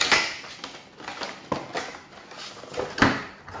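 Small white cardboard box being opened by hand and its contents handled: a run of scrapes, rustles and clicks, the loudest just after the start and again about three seconds in.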